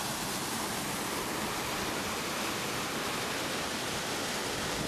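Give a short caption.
Steady rush of a river waterfall and white-water rapids.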